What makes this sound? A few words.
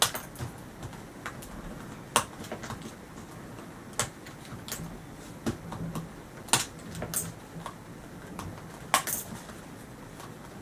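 puzzle cube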